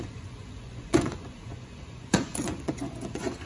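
Metal clanks and clatter of steel and friction clutch plates from an automatic transmission's clutch pack being pulled off the drum and set down on a metal workbench: a handful of separate knocks, then a quick cluster of lighter clinks near the end.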